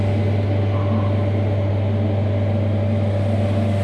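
Steady low electrical hum with a light hiss, from a bathroom extractor fan running.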